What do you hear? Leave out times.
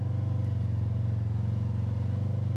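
2022 Polaris RZR Trail Premium side-by-side's ProStar 1000 parallel-twin engine running steadily under way on a dirt trail, heard from inside the cab as a loud, even low drone that swells slightly a couple of times.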